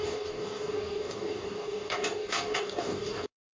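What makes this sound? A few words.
welder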